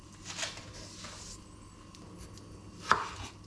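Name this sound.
knife chopping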